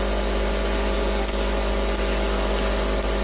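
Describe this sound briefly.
Steady electrical mains hum with faint hiss, unchanging throughout.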